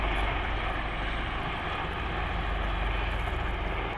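Military helicopters flying past overhead: steady rotor and turbine engine noise with a strong low rumble, easing off a little near the end.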